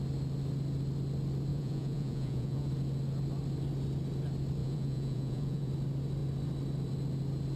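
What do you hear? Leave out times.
Light helicopter in cruising flight, heard inside the cabin: the engine and rotors make a loud, steady drone with a strong constant low hum.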